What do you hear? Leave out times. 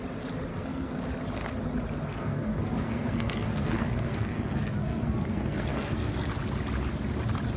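Ohio River water lapping along the bank in small scattered splashes, over a steady low rumble.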